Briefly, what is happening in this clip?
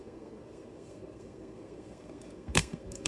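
Homemade slime being squeezed, folded and poked by hand, making sharp clicks and pops in irregular clusters, with a few short pauses between them.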